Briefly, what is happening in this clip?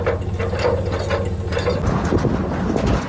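Bulldog trailer tongue jack being cranked, its gears clicking rapidly, with a pickup's engine running steadily.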